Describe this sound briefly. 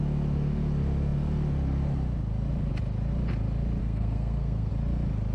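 Suzuki Gixxer motorcycle's single-cylinder engine running steadily as it is ridden.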